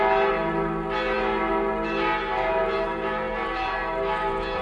Katedralna, Opole, Poland - (43) The cathedral bells
Binaural recording of the cathedral bells in Opole.
recorded with Soundman OKM + Zoom H2n
sound posted by Katarzyna Trzeciak
województwo opolskie, Polska, 13 November 2016, 12:00